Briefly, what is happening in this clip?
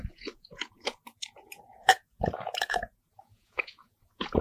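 Close-miked chewing of a deep-fried sandwich bread, the crisp fried crust crunching and crackling between wetter chewing and mouth sounds.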